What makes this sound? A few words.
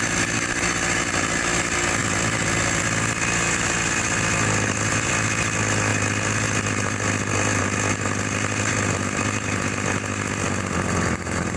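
chainsaw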